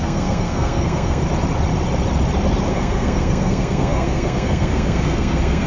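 CC 201 diesel-electric locomotive engine hauling a passenger train, a steady low rumble as it approaches.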